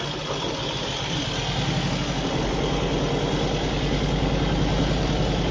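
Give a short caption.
1948 Indian Chief's flathead V-twin engine running at a steady, even beat.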